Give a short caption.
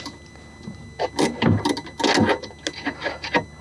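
Ratcheting box-end wrench being worked on a window regulator's bottom bolt: irregular metallic clicks and knocks, some in quick little clusters. The wrench is failing to ratchet on the bolt.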